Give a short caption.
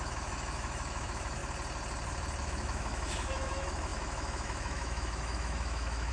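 Freightliner M2 box truck's diesel engine idling steadily, with a heavy low rumble and a few brief sharp sounds over it.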